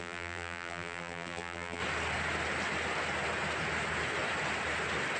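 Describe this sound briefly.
Heavy rain falling steadily into a shallow garden pond and onto stone ledges and potted plants, an even hiss of countless drops with no let-up.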